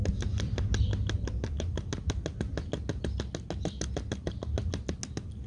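Gasoline dripping from the outlet of an old, removed fuel filter onto wet pavement: a rapid run of sharp drips, several a second, thinning and getting quieter toward the end.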